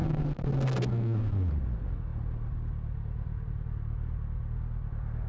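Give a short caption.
Campagna T-Rex's Kawasaki 1400cc inline-four engine through a Two Brothers Racing exhaust, heard close to the exhaust tip.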